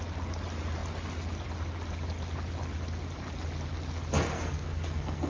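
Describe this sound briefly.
Broth with chickpeas and yellow carrots boiling in a huge kazan: a steady bubbling, pouring-like liquid noise over a constant low hum.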